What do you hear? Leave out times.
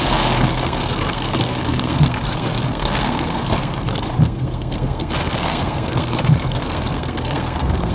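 Heavy rain drumming on a car's roof and windshield, heard from inside the cabin over a car engine's low steady hum.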